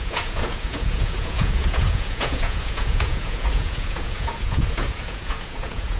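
Firewood burning under a kettle and a pot, with scattered crackles and pops, against the steady patter of rain.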